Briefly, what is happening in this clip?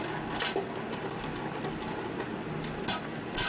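Popcorn popping in an electric stir-type popcorn popper under a clear plastic dome.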